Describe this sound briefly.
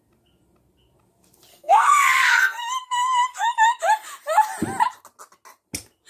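Girls laughing hard.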